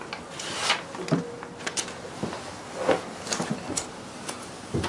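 Handling a sheet of Kilmat foil-faced butyl sound deadener and peeling off its backing paper: irregular crinkles, rustles and light clicks.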